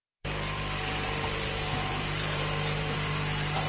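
Steady electrical mains hum with a thin high whine and faint hiss from the audio feed, with no speech. Just after the start there is a moment of dead silence where the audio cuts out.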